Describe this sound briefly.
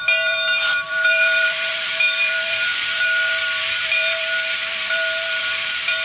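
Southern 401, a 2-8-0 steam locomotive, venting steam from its open cylinder cocks.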